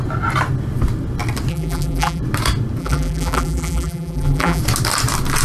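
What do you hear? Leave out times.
Trading cards being handled and set down on a tabletop, with scattered light clicks and taps.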